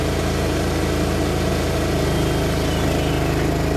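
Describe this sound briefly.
Greens mower engine running steadily.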